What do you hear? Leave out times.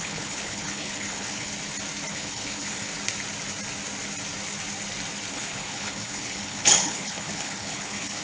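Tomato sauce with salmon and zucchini simmering steadily in a frying pan on a gas burner.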